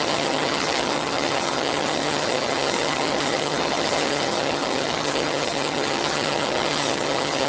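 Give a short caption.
River water rushing steadily over shallows.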